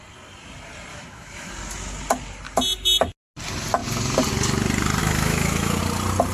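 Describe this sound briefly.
Large knife chopping fish on a wooden block.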